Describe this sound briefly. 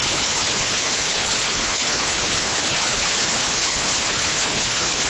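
Loud, steady static hiss, an even wash of noise with no other sound in it: the audio track has dropped out into noise, a recording fault of the screen capture.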